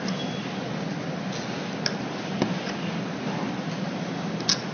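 A few faint, sharp plastic clicks of small Lego pieces being pressed onto a Lego plate, scattered through the quiet, with the clearest one near the end.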